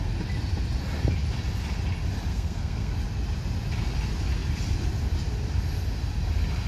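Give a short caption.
Freight train of covered hoppers and tank cars rolling steadily past: a continuous low rumble of steel wheels on rail, with an occasional knock as the cars pass.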